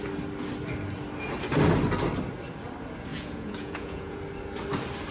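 Steady low hum of a lift, with one sharp, loud knock about one and a half seconds in as things are moved through the lift doorway.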